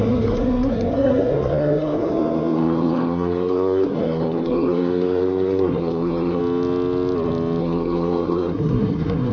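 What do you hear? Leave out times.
2018 Aprilia RSV4's V4 engine running hard through a track lap, its pitch climbing and dropping in steps with the gear changes, over steady wind rush at speed.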